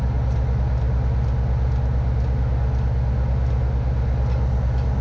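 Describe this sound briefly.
A vehicle engine running steadily, a deep, even drone that holds unchanged throughout.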